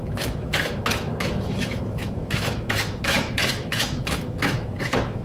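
A tarot deck being shuffled by hand, the cards slapping softly together about three times a second.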